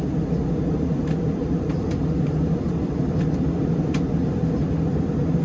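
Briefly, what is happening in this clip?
Steady in-flight cabin noise of an Airbus A321-200: a low, even rumble of engine and airflow, with a few faint ticks scattered through it.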